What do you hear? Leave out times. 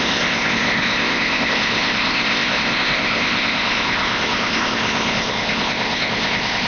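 Band sawmill running steadily, its blade cutting lengthwise through a large log, with a steady high whine over the noise.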